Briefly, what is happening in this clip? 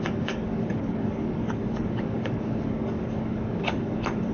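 Small irregular clicks and ticks of a paper cut-out being handled and a wooden-handled ink blending tool being dabbed and rubbed along its edges, over a steady low hum.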